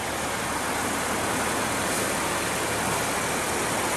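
Maserati Ghibli's Ferrari-built 3.0-litre twin-turbo V6 idling steadily, mixed with a steady outdoor hiss.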